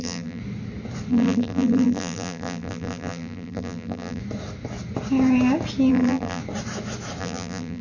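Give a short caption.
Paintbrush scrubbing acrylic paint onto a canvas panel: a dry, scratchy brushing in rapid short strokes with brief pauses.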